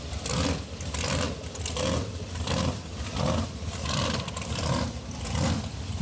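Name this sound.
footsteps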